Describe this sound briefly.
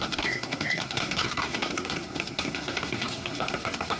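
Chopsticks beating raw eggs in a bowl: rapid, continuous clicking of the sticks against the bowl.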